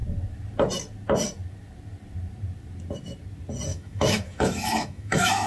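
Kitchen knife tapping and scraping on a wooden cutting board. There are two sharp taps about half a second in, then a few longer scrapes near the end.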